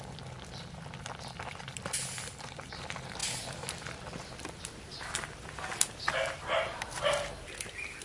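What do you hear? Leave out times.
Wood fire crackling in a small folding metal camp stove, with scattered sharp pops.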